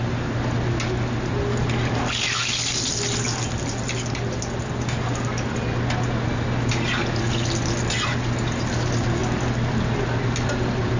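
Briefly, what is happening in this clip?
Hotteok frying in a shallow layer of hot oil on a griddle: a steady bubbling sizzle, with sharp clicks and scrapes of metal tongs turning the pancakes, over a steady low hum.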